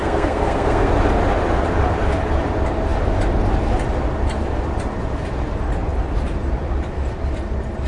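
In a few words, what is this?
diesel locomotive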